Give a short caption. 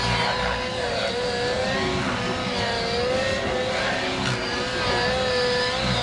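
Small engine of a radio-controlled model aircraft running at high revs, its pitch rising and falling over and over as it flies.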